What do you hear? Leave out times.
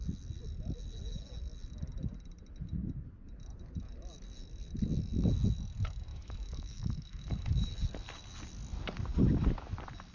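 Spinning fishing reel being cranked with fine clicking as a hooked trout is played on a bent rod, over a steady low wind rumble on the microphone.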